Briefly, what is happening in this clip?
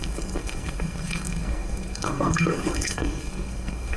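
Soft, wet close-up eating sounds: mouth chewing and a wooden spoon moving through a bowl of noodle-soup broth, with scattered small clicks and drips.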